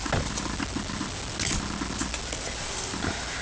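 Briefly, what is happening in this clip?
Trading cards and their packaging being handled.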